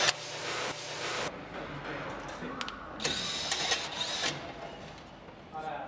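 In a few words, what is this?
cordless drill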